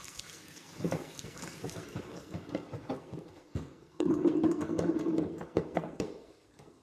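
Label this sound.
tap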